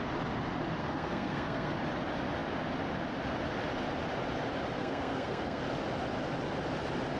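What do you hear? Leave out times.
Three coupled EU07/EP07 electric locomotives running light over a steel railway bridge: a loud, steady rolling noise that neither rises nor falls.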